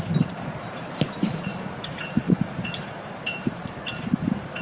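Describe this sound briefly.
Two place kicks of a football off a tee.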